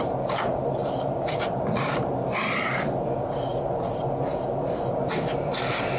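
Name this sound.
spoon scraping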